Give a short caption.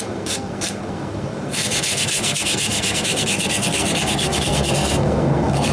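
Hand scrubbing and rubbing grime off the aluminium crankcase of a 1958 Harley-Davidson Sportster engine.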